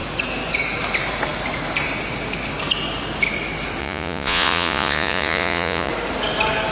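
Sports shoes squeaking on an indoor court floor, short high squeaks in quick succession over steady hall noise. There are a few sharp hits, and a sudden louder burst of noise about four and a half seconds in.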